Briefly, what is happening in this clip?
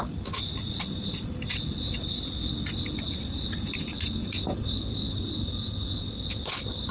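Steady high trilling of crickets, with scattered sharp clicks and taps as a motorcycle stator and its copper coil wires are handled.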